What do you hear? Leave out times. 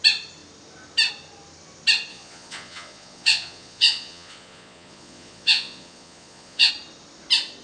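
Long-tailed shrike (cendet) calling.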